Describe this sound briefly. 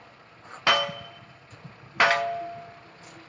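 Ringing metal-on-metal clangs at a JCB backhoe loader's boom.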